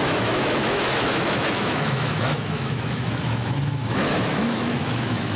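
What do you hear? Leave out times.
Monster truck engines racing.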